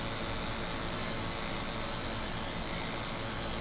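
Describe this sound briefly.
Electric dog grooming clippers running steadily while trimming around a springer spaniel puppy's ear, a continuous motor hum.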